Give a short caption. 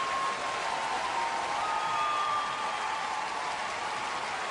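A large concert audience applauding.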